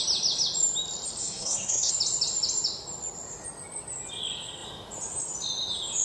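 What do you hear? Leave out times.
Several small birds singing and chirping.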